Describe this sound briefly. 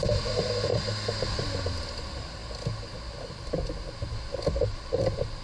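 Irregular clicks and taps of a screwdriver working at the mounting of the car's heater valve unit.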